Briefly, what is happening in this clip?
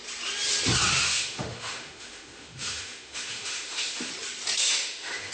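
Drywall work.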